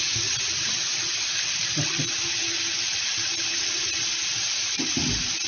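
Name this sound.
water tap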